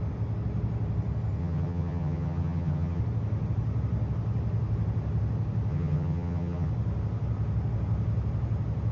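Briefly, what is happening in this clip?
Scania V8 diesel truck engine running steadily on the road, heard from the cab as a low drone.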